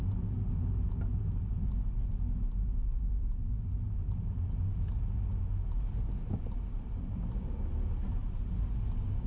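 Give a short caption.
A car driving, with a steady low rumble of road and engine noise.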